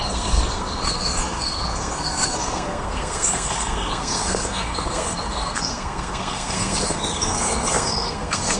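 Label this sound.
outdoor ambience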